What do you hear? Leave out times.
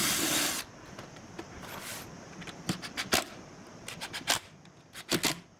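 Workshop hand work on wood: a string of irregular sharp knocks and taps, uneven in spacing and loudness.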